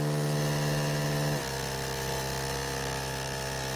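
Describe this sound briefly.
Washing-machine pump motor of a Gérard Morin pump rig running with a steady electric hum.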